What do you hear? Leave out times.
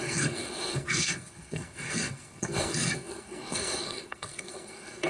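Hand reamer being turned slowly by a tap wrench inside the new bushings of a KAMAZ transfer-case differential, reaming them to size for the spider gears: irregular metal scraping strokes.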